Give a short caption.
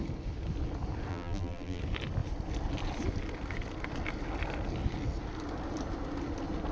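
Mountain bike rolling fast downhill on rough tarmac and gravel: a steady rumble of the tyres on the road surface, with wind buffeting the microphone.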